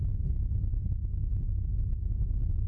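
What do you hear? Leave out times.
Ikarus C42 microlight's four-cylinder Rotax engine running steadily, heard as a loud, even rumble inside the cockpit, with wind buffeting the microphone.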